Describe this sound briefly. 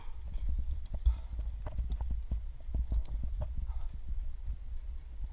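A tree climber handling a rope and carabiners around a pine trunk: irregular clicks and knocks over a steady low rumble.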